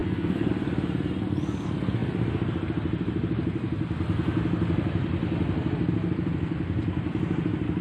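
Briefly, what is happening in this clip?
Small motorcycle engines running in slow, crowded traffic. The nearest bike sits right by the microphone and gives a loud, steady rumble.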